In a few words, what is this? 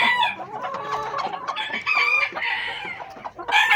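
chicken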